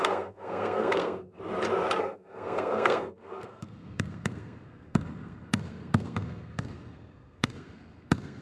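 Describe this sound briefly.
Workout sounds.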